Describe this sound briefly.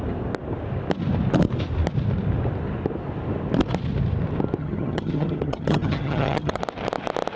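Aerial fireworks shells bursting close overhead.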